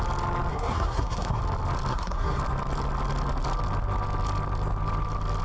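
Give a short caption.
Car engine and road noise heard from inside a moving car through a dashcam microphone.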